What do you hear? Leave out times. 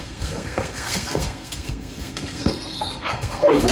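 Young dogs play-wrestling on a hard floor: scuffling, bumps and claws tapping.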